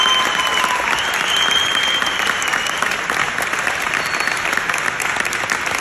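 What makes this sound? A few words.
audience applause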